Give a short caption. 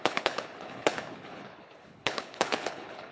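Aerial fireworks shells bursting overhead: about twenty sharp bangs, often two or three in quick succession, over a steady hiss between the reports.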